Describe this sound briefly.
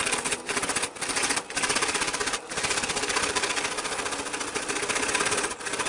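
Cabbage being grated on a hand-held stainless steel grater.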